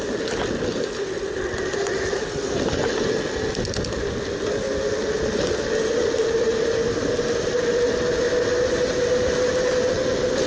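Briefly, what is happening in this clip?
Bafang BBS02 mid-drive e-bike riding fast, with wind rushing on the microphone and a steady whine from the drive.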